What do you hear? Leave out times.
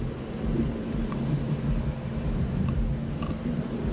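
Low rumble with a steady engine hum at a fixed pitch, and wind buffeting the microphone.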